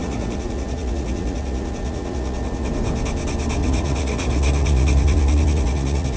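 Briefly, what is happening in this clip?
Coloured pencil rubbed back and forth on paper: steady soft scratching of shading strokes.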